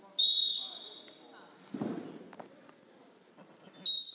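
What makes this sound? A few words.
whistle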